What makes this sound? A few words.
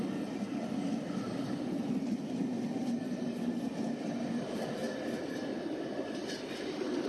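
steam train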